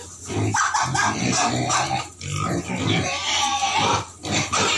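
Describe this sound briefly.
A group of young white pigs in a pen making noise and moving about.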